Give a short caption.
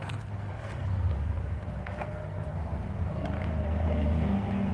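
Spoon and fork clinking and scraping on a glass plate in several short clicks.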